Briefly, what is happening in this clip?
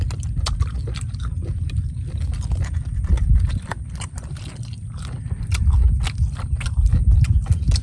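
Grilled chicken being eaten close to the microphone: a continuous run of quick wet clicks from biting, chewing and tearing meat off the bone.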